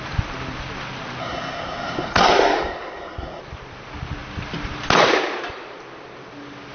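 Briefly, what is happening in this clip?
Gunshots at an outdoor range.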